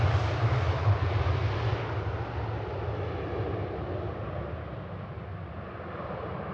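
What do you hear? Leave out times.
Large jet airliner's engines at takeoff thrust as it passes.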